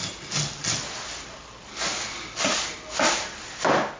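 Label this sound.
fish scaling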